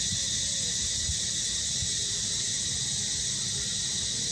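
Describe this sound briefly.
Steady insect chorus: an even, high drone that does not let up, over a low rumble.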